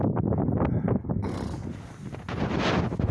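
Strong, gusty wind buffeting the microphone, rising and falling unevenly, with a louder gust about two and a half seconds in.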